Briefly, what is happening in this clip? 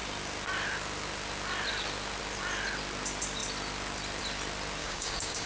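Steady hiss and low hum of an old home camcorder's soundtrack, with faint short bird calls scattered through it and a few light clicks.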